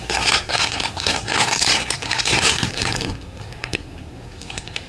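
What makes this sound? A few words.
packaging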